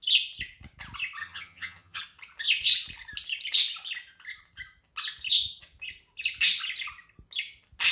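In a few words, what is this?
budgerigar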